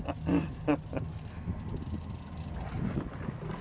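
Short bursts of laughter, then the steady running of a boat motor with wind noise on the microphone.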